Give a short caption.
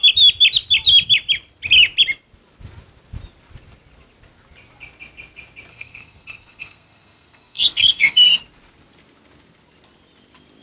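Orange-headed thrush singing in loud bursts of rapid, wavering whistled phrases, about five bursts separated by short silences.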